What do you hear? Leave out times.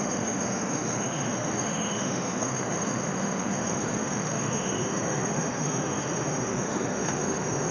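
Steady high-pitched chorus of night insects, such as crickets, over an even background hiss.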